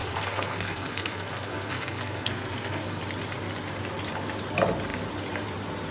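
Hot oil sizzling and crackling in a frying pan around a battered fish fillet at the end of frying, as the fillet is lifted out on a slotted skimmer. A short knock comes nearly four and a half seconds in.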